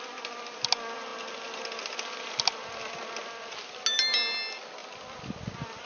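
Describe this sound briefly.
Bees buzzing in a steady hum.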